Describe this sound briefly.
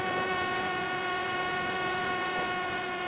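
A steady motor-like whine with many overtones over rushing wind noise.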